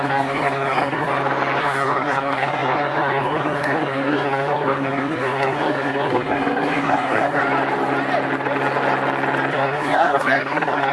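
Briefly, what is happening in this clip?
Helicopter overhead: one steady low drone that does not change in pitch or level, with voices chattering over it.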